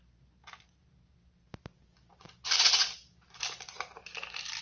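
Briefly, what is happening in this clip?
Slime being worked by hand, giving sticky crackling and popping clicks in three spells with short pauses between them.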